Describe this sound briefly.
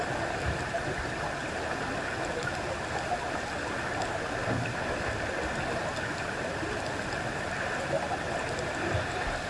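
Underwater reef ambience heard through a camera's waterproof housing: a steady, muffled wash of water noise with a few faint scattered clicks.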